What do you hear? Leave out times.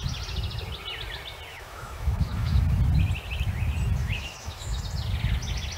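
Several songbirds singing, with quick trills and chirps overlapping all through.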